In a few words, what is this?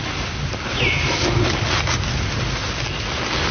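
animal call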